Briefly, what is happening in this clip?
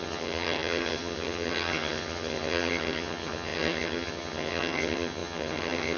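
Loaded coal hopper cars of a long freight train rolling past, their steel wheels making a regular clickety-clack over the rail joints above a steady rumble.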